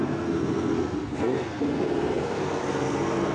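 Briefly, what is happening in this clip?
Old car engines running close by, their pitch shifting in steps.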